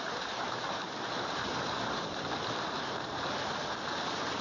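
Steady rush and hiss of spray from a moving boat's bow wave.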